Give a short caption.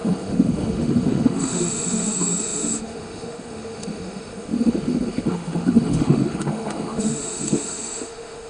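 Scuba diver breathing through a regulator underwater.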